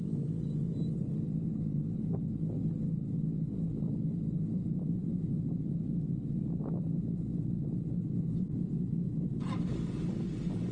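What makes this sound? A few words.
motorcycle engine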